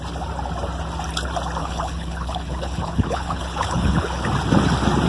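Water splashing and trickling along the hulls of a trimaran under sail. Wind buffets the microphone in gusts during the second half.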